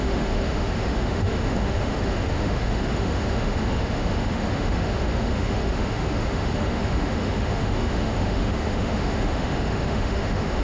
Zamenhofstraat, Amsterdam, Nederland - Wasted Sound Albermale
Wasted Sound of a factory
Noord-Holland, Nederland, 6 November 2019